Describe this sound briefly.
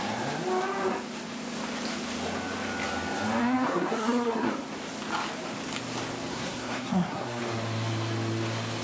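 Holstein heifers mooing several times, each call rising in pitch.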